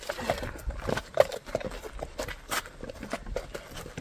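Footsteps and a loaded metal wheelbarrow rolling over stony dirt: irregular crunches and knocks of uneven loudness.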